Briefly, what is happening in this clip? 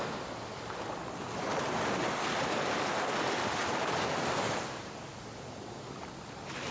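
Low sea waves breaking and washing up a sandy shore, the surf swelling and fading in three surges.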